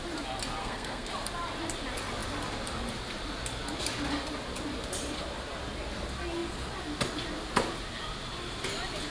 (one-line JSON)
{"title": "大竹黃昏市場, Luzhu Dist., Taoyuan City - evening market", "date": "2017-08-01 16:20:00", "description": "Traditional evening market, traffic sound", "latitude": "25.02", "longitude": "121.26", "altitude": "75", "timezone": "Asia/Taipei"}